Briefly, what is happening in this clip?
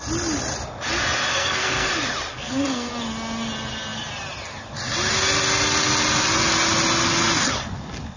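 Huina 1593 RC excavator's electric motors whining as the turret, boom and arm are worked, in short bursts and a few longer runs, the pitch rising and falling as each motor starts and stops.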